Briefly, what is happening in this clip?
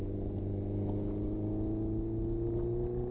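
Honda CBX 750's inline-four engine pulling under load, its pitch climbing steadily through each gear and dropping back at each of several upshifts, over a steady rush of wind and road noise.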